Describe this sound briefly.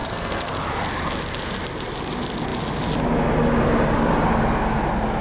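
Stick-welding arc crackling and sizzling as a steel door hinge is tack-welded to a gate post, run from a Resanta SAI-190 inverter on a 2 mm electrode.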